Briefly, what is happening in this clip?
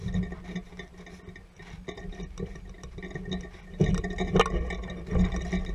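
Irregular knocks, taps and rubbing from an action camera being handled and shifted on a boat deck, over a steady low rumble.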